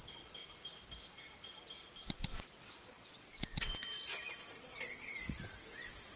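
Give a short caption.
Small birds chirping in short, scattered calls.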